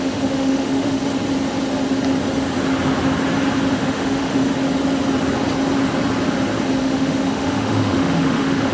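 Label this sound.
machine hum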